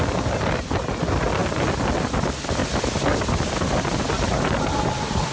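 Wind buffeting the microphone over the rush of breaking whitewater and spray from a wave-pool wave, a loud, continuous noise that swells and dips.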